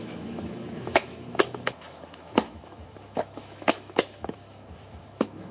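Rugged smartphone dropped onto concrete steps, hitting and clattering down them in a series of about ten sharp, irregular knocks.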